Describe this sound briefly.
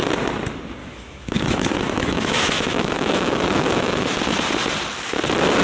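Fireworks display firing a dense barrage of aerial shell bursts and crackle.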